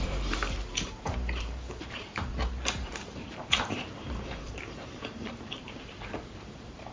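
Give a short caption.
Close-up eating sounds: chewing and biting of grilled pork intestine (isaw) and rice, with scattered sharp clicks of bamboo skewers and utensils against bowls and the table.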